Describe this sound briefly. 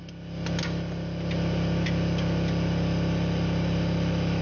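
Power drill driving a socket to spin out the radiator mounting bolts.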